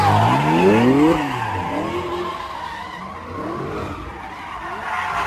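A car engine revving hard, its pitch climbing then dropping about a second in, followed by smaller revs, with tires screeching on pavement.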